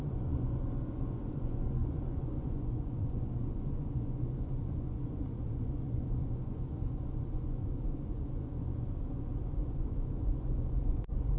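Steady low road and engine rumble inside a moving car's cabin at about 30 mph. Near the end the sound cuts out for an instant.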